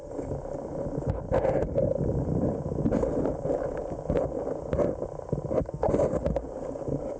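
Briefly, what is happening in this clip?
Muffled handling noise from an underwater camera.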